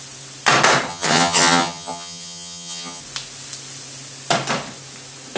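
Wooden spoon stirring diced onions and carrots in a frying pan. There is a cluster of loud scraping strokes about half a second in and two shorter ones near the end, over the low sizzle of the vegetables frying in oil.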